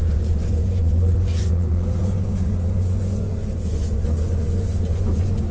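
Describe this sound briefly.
Cabin sound of a MAZ-105 articulated city bus underway: a loud, steady low diesel drone with a rumble, with faint rattles.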